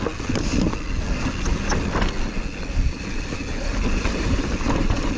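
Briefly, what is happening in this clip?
Mountain bike riding down a steep, rocky trail: tyres rumbling and bumping over rock, with scattered sharp knocks and rattles from the bike, over a steady low rumble.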